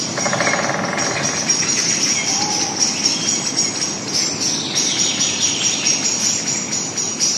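Nature ambience of insects and birds calling: a dense, high, pulsing chirring, with a quick rattling trill about half a second in and a brief call near three seconds.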